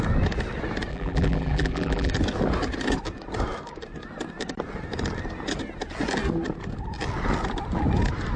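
Electric mountain bike being ridden up a rocky trail: a steady clatter of knocks and rattles as tyres, chain and frame bounce over stones.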